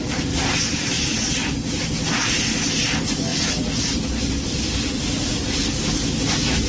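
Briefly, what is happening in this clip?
An engine hums steadily.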